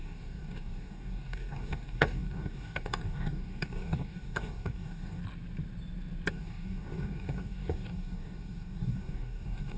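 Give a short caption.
Boat sitting at a pier.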